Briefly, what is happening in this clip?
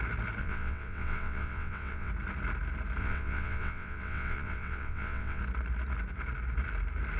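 Snowmobile engine running steadily while the sled travels over snow.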